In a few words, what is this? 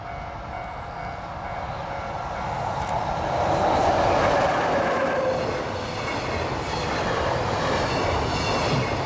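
freight train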